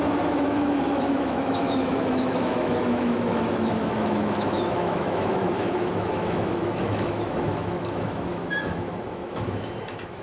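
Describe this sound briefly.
JR 103-series electric commuter train approaching and running past close by, its rumble building up, wheels clattering over rail joints.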